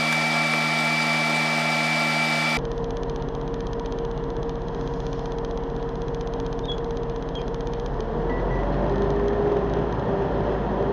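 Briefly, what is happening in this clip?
Bus running, heard from inside.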